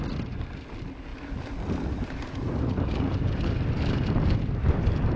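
Wind rumbling on the microphone of a mountain bike's ride-along camera, with mountain bike tyres rolling on a dirt trail and short clicks and rattles from the bike over bumps.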